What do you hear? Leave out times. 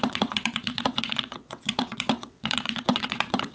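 Continuous fast typing on a Prototypist J-01 custom mechanical keyboard with Gateron Lion linear switches, a carbon fibre plate and aluminium keycaps: a dense stream of keystrokes, broken by a couple of brief pauses.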